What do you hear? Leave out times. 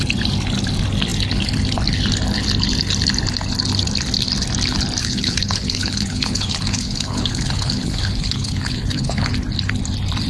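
Water running from a garden hose and pouring onto garden soil and plants, a steady trickle over a steady low hum.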